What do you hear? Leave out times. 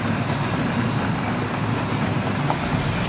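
Model steam locomotive (Fleischmann BR 41) running along the layout track with its coal train.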